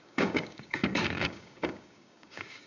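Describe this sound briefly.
Handling noise.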